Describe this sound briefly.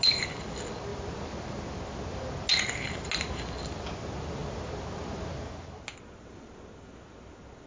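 A small metal spoon clinking against a ceramic plate while pistachio bits are set on frosted muffins.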